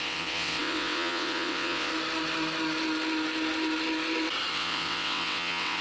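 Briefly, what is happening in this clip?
Angle grinder with an abrasive disc running continuously while grinding paint off car-body sheet steel down to bare metal.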